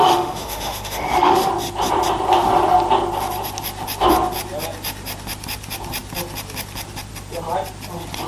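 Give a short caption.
Faber-Castell Pitt pastel pencil making quick, short strokes on Pastelmat paper.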